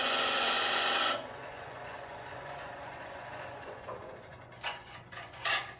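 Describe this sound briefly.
A 3/8-inch bowl gouge cutting the inside of a spinning wooden bowl blank on a lathe, hollowing the interior in steps.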